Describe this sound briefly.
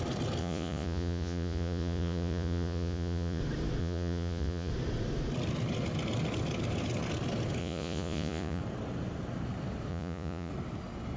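A B-29 Superfortress's four Wright R-3350 radial engines running at low power while the bomber taxis, a steady drone of engines and propellers. The tone shifts a few times as the sound switches between outside the aircraft and inside the cockpit.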